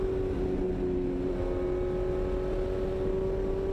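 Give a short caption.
BMW S1000RR M's inline-four engine, heard from the saddle while riding at fairly steady revs.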